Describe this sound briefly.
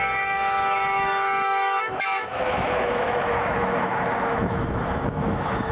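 Trucks driving past one after another and sounding their horns in repeated long blasts, some chords of several notes, over the rumble of engines and tyres.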